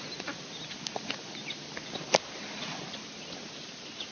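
Two-day-old puppies suckling: faint wet clicks with a few tiny high squeaks, and one sharper click a little past two seconds in.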